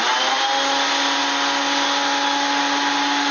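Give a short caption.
Countertop blender motor running on its ice-crush setting, chopping frozen banana chunks.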